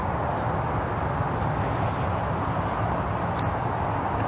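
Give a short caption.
Birds chirping, many short high calls repeated throughout, over a steady background hiss of outdoor noise.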